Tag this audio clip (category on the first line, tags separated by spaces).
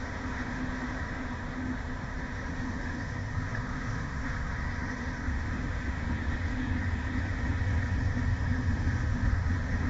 Soundscapes > Nature
data-to-sound Dendrophone soundscape nature modified-soundscape